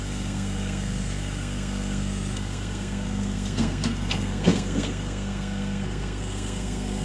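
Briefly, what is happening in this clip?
LiuGong hydraulic excavator's diesel engine running steadily while the boom and bucket work a shallow cut, with a regular pulsing in its hum.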